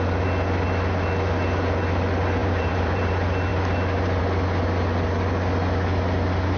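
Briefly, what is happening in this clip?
A Caltrain passenger train drawing to a stop.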